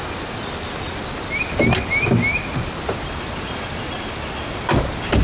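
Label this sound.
thud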